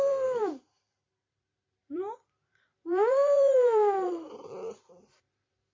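French bulldog howling: a long howl that tapers off under a second in, a short rising whine about two seconds in, then a longer howl that rises and slides down in pitch.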